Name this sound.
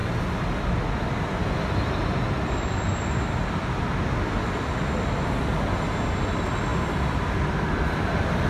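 station ambience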